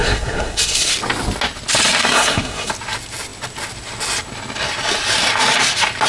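A sheet of paper rustling and crinkling as it is handled, then a loud, papery hiss near the end as a Kershaw Turbulence folding knife's mirror-polished edge slices through it.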